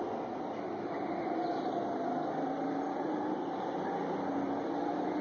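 Go-kart engines running on a track, a steady drone whose pitch wavers a little.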